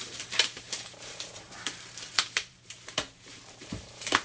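Plastic bubble wrap crinkling and crackling as it is handled and pulled off a boxed item, in irregular sharp crackles.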